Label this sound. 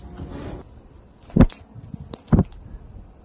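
cat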